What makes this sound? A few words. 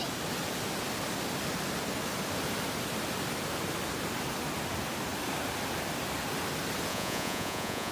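river rapids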